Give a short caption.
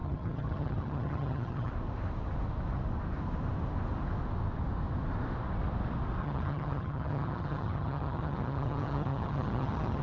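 Steady road and engine noise of a car driving, an even rush with no sudden events.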